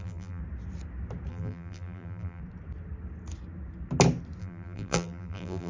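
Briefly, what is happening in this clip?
Small handling noises: soft rustling and light ticks over a low steady hum.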